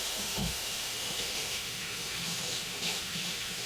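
Kitchen tap running steadily at the sink while hands are washed under the stream.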